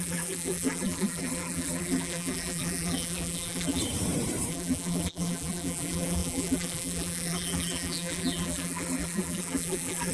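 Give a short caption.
Reading & Northern No. 425, a 4-6-2 steam locomotive, running past with a train: a steady rush of exhaust and steam hiss.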